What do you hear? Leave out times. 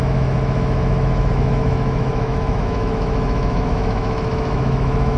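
Diesel engines of a 56-foot motor yacht running steadily at cruising speed: a constant drone with an even low hum, heard from inside the enclosed helm.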